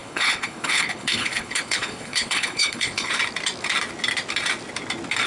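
Chrome sink drain flange being unscrewed by hand from the threaded brass drain body: a string of small, irregular metal clicks and scrapes, several a second.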